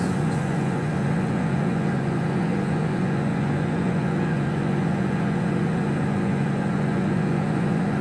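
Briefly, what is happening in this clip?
Samsung microwave oven running with a steady low hum.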